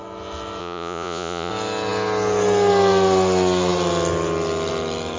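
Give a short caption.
Radio-controlled model warbird's engine and propeller at high power during a flyby.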